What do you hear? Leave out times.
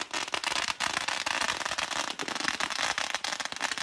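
A long string of firecrackers going off in a rapid, unbroken crackle of pops.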